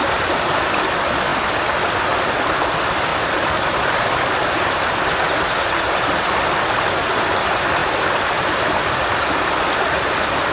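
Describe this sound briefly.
Canister gas stove burner running with a steady rushing hiss.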